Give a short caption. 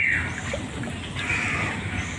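Domestic ducks quacking.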